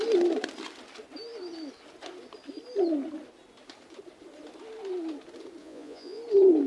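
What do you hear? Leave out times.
Domestic high flyer pigeons cooing, a string of short low coos spread through, with faint high bird chirps above them.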